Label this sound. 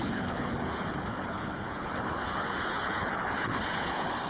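jet engine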